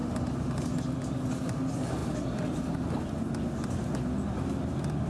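Bus engine running and road noise heard from inside the moving bus, a steady low rumble.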